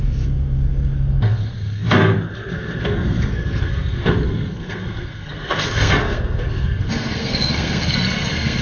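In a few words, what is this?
vehicle engine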